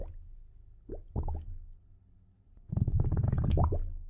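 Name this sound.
bubbles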